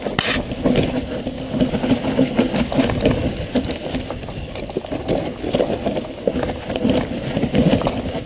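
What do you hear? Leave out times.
Mountain bike riding down a rooty dirt trail: tyres rolling and the bike rattling, with frequent knocks as it goes over roots and bumps.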